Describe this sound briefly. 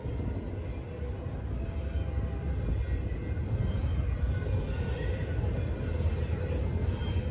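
Approaching train, its low rumble building steadily louder.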